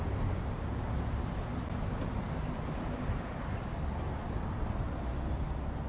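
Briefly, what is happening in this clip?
Downtown street traffic: a steady rumble of passing cars and vans.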